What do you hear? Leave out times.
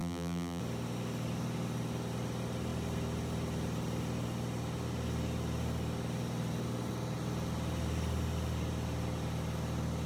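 Steady drone of a Van's RV-10's piston engine and propeller, heard from inside the cabin in flight.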